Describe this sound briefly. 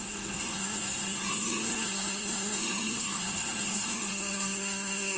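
Benchtop CNC milling machine cutting aluminium under coolant.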